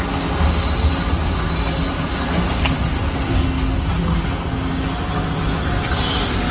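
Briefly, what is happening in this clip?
Heavy excavator diesel engine running steadily under working load, with a few faint clanks.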